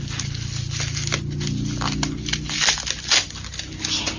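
Wrapping around an unboxed item being torn and crinkled open by hand: soft scattered crackles, with two sharper rips about half a second apart around three seconds in. A faint steady low hum runs underneath.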